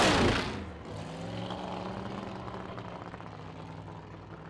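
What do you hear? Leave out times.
Supercharged, methanol-burning 511ci Hemi V8 of a 1970 Chevelle doorslammer idling steadily.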